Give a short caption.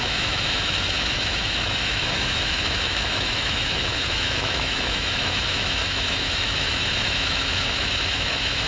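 Suzuki Boulevard M109R's big V-twin idling with an uneven, pulsing beat.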